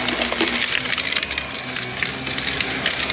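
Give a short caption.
Household vacuum cleaner running and sucking up crunchy debris: crackling and rattling over a steady motor whine.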